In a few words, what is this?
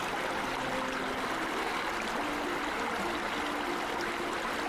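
waterfall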